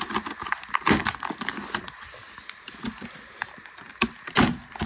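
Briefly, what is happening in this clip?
Lenovo IdeaPad 330 laptop keyboard being pulled and peeled out of its plastic top-cover frame by hand.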